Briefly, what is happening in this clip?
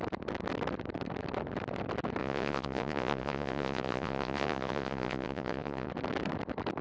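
Wind buffeting the microphone while riding a bike fast down a bumpy grass slope, with frequent knocks and rattles from the bike over the rough ground.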